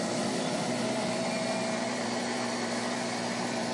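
Motorcycle engine running steadily while riding, under a heavy rush of wind on the phone's microphone.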